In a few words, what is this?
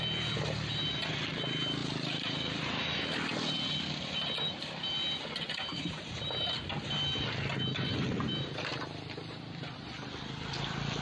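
reversing alarm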